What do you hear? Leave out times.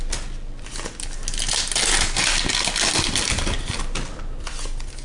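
Foil trading-card pack wrappers crinkling and tearing open, with cards handled and slid against each other.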